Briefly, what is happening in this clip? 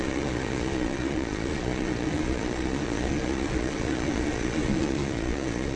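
Inside a moving car at highway speed: a steady rumble of tyres on the road and wind, with a constant low drone.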